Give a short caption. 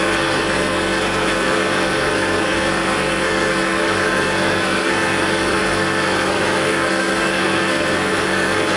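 Milling machine running steadily while an end mill helically mills a thread groove into a silver-steel gear-hob blank. A constant machine hum with several fixed tones under the cutting noise, with no change in speed or load.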